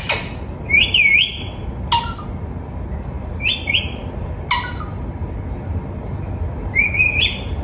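Pet green parakeet calling: a quick run of sharp chattering notes at the start, then short whistled calls every second or two, some rising and then falling in pitch.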